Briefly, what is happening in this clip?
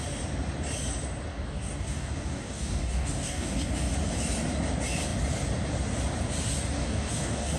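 Two freight trains passing each other at close range, their cars rolling by with a loud, steady rumble of wheels on rail.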